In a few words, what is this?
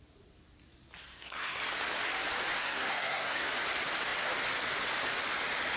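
crowd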